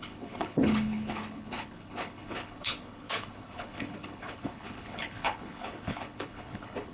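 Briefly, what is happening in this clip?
Close-up eating sounds from people eating pounded yam and soup with their hands: scattered wet clicks and smacks of chewing and of fingers working the food.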